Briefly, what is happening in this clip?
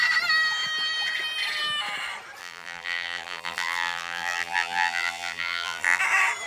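A flock of penned chickens clucking and cackling without a break.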